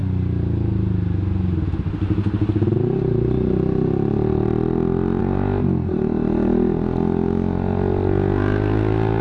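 Suzuki GSX-R150's single-cylinder engine through a WRX GP5K1 aftermarket full-system exhaust, ridden on the road. The note drops and goes choppy as the bike slows, then climbs under acceleration, dropping briefly at a gear change about five and a half seconds in before rising again.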